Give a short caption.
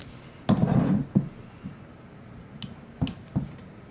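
Scattered small clicks, taps and handling knocks from soldering work on a 1/4-inch TRS plug held in a helping-hands clamp: the soldering iron and the parts being handled.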